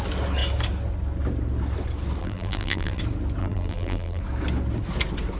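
Boat engine running with a steady low hum, easing off slightly near the end, with scattered light knocks on the deck.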